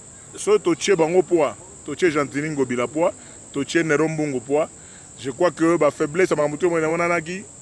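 A man talking with short pauses, over a steady high-pitched chirring drone of crickets.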